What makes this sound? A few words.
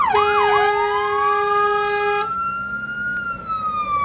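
siren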